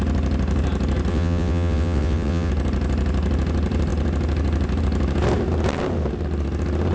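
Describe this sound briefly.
Aprilia RS660's 659 cc parallel-twin engine running through its aftermarket exhaust on the new UpMap ECU calibration, just after starting.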